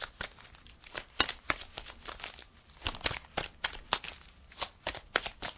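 A deck of tarot cards being shuffled by hand: a quick, uneven run of light snaps and rustles as the cards slip against each other, several a second.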